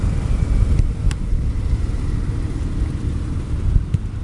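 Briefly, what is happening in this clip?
Wind buffeting the microphone as a steady low rumble, with several sharp thuds of footballs being kicked and caught by goalkeepers.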